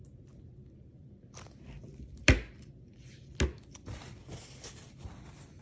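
Two sharp knocks a little over a second apart, then soft rustling: a wire soap cutter and a bar of cold process soap being handled against a wooden cutting block as a bar is cut off the loaf.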